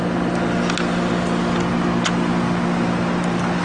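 Steady mechanical hum with a constant low tone, like a running fan or motor, with two faint clicks about a second and about two seconds in.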